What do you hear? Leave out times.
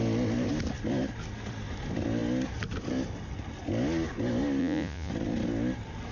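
Dirt bike engine revving up and down again and again as it is ridden along a trail.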